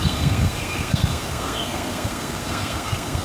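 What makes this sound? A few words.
bird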